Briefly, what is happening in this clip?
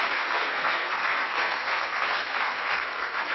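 Audience applauding steadily.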